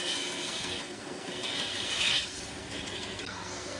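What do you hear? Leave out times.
Large wood lathe spinning a big log while a long hand-held turning tool cuts into the wood.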